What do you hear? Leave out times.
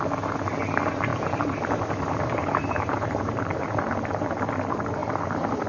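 Pot of water boiling hard around cubed potatoes.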